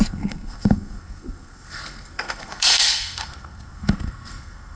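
Handling noises: a quick run of sharp clicks and knocks in the first second, a brief rustle just before three seconds in, and one more sharp click with a dull knock a little after four seconds. The engine is not running.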